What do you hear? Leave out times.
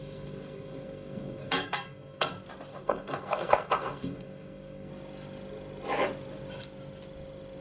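Hands rolling balls of sweet adzuki bean paste in starch: soft rubbing and rasping of palms and powder.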